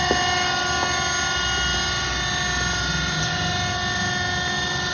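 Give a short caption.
Steady machine hum with a high whine made of several steady tones, as from an electric motor or pump running.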